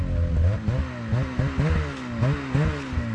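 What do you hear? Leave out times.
Snowmobile engine revved again and again.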